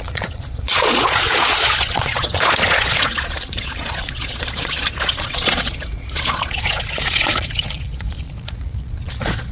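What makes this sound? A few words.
water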